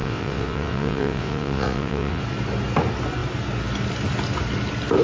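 Hydraulic oil draining from a just-removed log splitter oil filter into a plastic drain pan, a faint trickle, with a light click about two and a half seconds in and a sharper knock about four and a half seconds in as the filter is handled against the pan.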